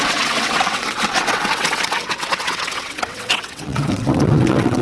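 Hot soup splashing and sloshing in a large steel stockpot as a plastic bucket is dipped into it and tipped. There is a run of crackling splashes, then a heavier, deeper slosh near the end.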